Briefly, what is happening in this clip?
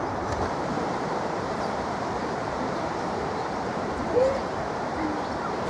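Steady outdoor background noise.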